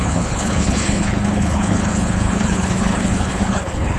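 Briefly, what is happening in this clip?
Auto-rickshaw engine running steadily with road noise, heard from inside the open cab while riding.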